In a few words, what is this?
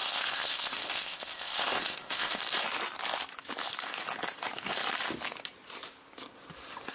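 booster pack wrapper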